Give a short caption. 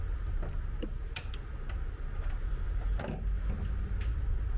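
A loud, steady low rumble with several sharp clicks and knocks over it as a plastic remote-control cable plug is pulled out and handled.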